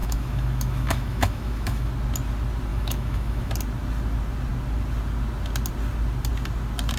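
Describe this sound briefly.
Irregular clicks of a computer mouse and keyboard, sometimes several in quick succession, over a steady low hum.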